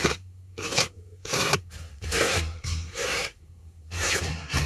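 Stiff hand brush swept in short strokes over car carpet, brushing out dog hair: about seven scratchy strokes, one after another.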